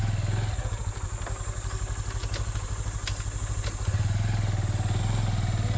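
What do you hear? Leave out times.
Motorcycle engine running steadily while riding over a rough, rocky dirt track.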